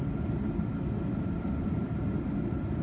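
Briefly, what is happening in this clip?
Cabin noise of a Skymark Boeing 737-800 rolling along the runway and taxiway after landing: the steady run of the jet engines and the rumble of the airframe and wheels, heard from inside the cabin.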